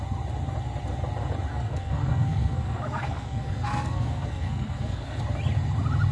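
Muscovy ducks and their ducklings feeding, with a few short, scattered calls and one brief rasping hiss about halfway through, over a steady low hum.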